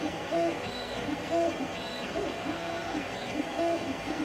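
FDM 3D printer printing: its stepper motors sing in short pitched notes that ramp up, hold and ramp down as the print head moves back and forth, several times a second, over the steady whir of its cooling fans.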